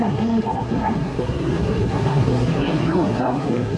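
Steady running noise inside a descending aerial ropeway cabin, with a recorded guide announcement in English playing over the cabin speaker.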